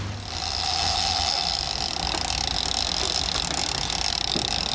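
Big-game lever-drag trolling reel's drag screaming steadily as a hooked wahoo runs line off it, starting about half a second in. A boat engine rumbles low underneath.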